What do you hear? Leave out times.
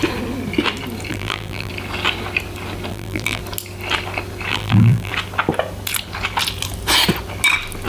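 Jjajang ramen noodles being slurped and chewed, with chopsticks clicking and scraping against the bowl as the noodles are mixed and lifted.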